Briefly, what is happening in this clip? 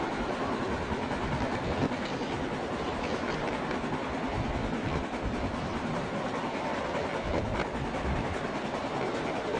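Model railway train running along its garden track, heard from on board: a steady rattle and clickety-clack of wheels on rails.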